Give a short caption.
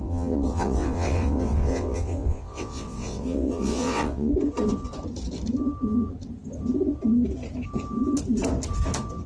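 Racing pigeons cooing in their loft, with frequent scuffles and clicks of birds moving about.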